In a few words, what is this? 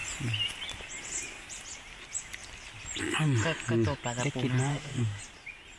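voice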